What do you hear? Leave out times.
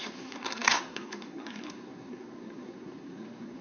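Parchment paper crinkling and rustling in irregular bursts as a baked loaf is lifted out of its baking dish by the paper liner and the paper is peeled away.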